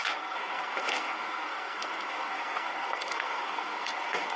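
A few small, sharp clicks and taps as the disassembled mini angle grinder's switch, wiring and parts are handled: a quick double click just after the start, then single clicks around one, three and four seconds in, over a steady hiss.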